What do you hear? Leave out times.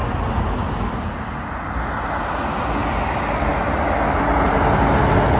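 Road traffic passing at speed: lorries and cars go by one after another, their tyre noise and diesel engines swelling and fading as each vehicle passes.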